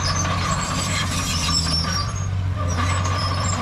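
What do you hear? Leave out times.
Diesel engine of heavy earthmoving machinery running steadily, with a steady high-pitched whine over the engine note.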